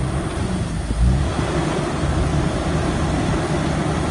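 1997 Jeep Wrangler TJ's 4.0 inline-six engine running under load as the Jeep crawls up a rock ledge, with the revs swelling about a second in.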